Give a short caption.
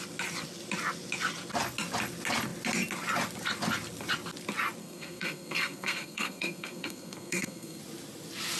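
Cooking sounds in a coated frying pan. A quick run of taps and scrapes comes first.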